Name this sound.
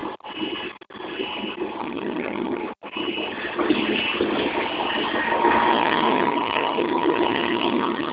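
vehicle engine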